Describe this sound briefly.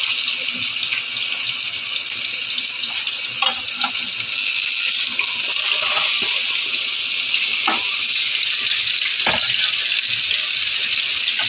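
Hot oil sizzling steadily as breaded patties and potato strips fry in pans. A few sharp clinks of a spoon and pans are heard.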